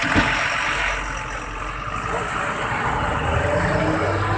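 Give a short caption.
Road traffic: motor vehicle engines running and passing.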